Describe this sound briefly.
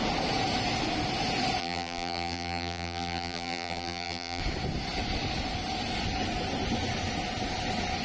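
A freight train's container wagons rolling past at speed: a loud, steady rush of wheels on rail with a steady ringing tone running through it.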